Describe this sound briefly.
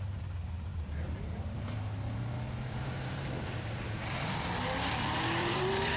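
Drag cars' engines idling at the starting line.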